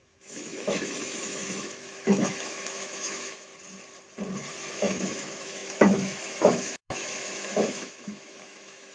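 Chopped onions sizzling in hot oil in a metal pot, stirred with a wooden spoon that knocks against the pot several times. The sizzling starts about half a second in and drops away near the end.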